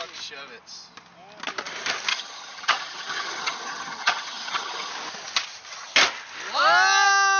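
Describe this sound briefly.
Skateboard wheels rolling on concrete, with repeated sharp clacks of tail pops, board flips and landings.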